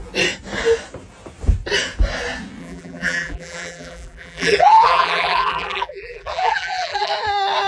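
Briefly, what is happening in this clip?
Footsteps and shuffling on a narrow stairway.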